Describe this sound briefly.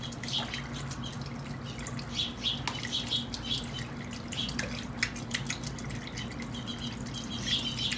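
Small birds chirping in repeated bouts over the splash and drip of a small tabletop fountain's bubbling jet, with a steady low hum underneath.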